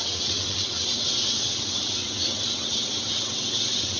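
Steady hiss of a gas stove burner's open flame, with a faint low hum beneath.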